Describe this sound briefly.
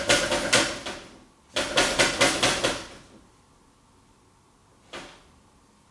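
Bursts of rapid rattling and knocking at a fireplace's metal-framed glass doors.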